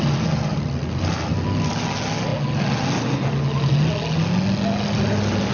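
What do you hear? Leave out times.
Engines of several demolition derby cars running and revving up and down as they manoeuvre, over a steady noise of the crowd in the stands.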